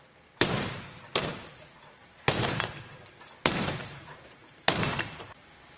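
Sledgehammer repeatedly striking a fiberglass boat deck: about six heavy blows roughly a second apart, each a sharp crack with a short ringing tail, breaking the fiberglass that they have already holed.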